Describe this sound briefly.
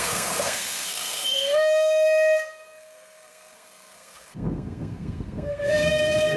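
Steam locomotive whistles. A rushing hiss of steam comes first.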